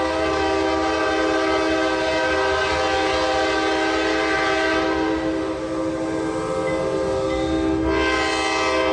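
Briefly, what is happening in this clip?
Freight locomotive air horn sounding a chord in the grade-crossing pattern: long, long, short, long, as the train approaches the crossing.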